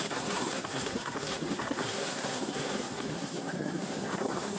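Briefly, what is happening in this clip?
Yamaha motorcycle engine running at a steady riding speed, with wind and road noise on the microphone.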